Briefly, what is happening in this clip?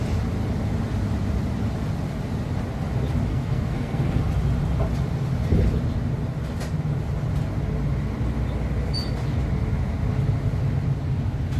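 City bus driving, heard from inside the cabin: a steady low rumble of engine and road, with scattered light rattles and knocks from the vehicle's interior.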